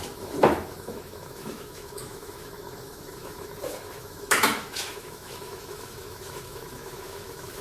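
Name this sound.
water tap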